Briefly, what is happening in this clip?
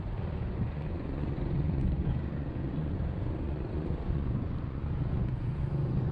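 Wind buffeting the microphone while cycling on a city street.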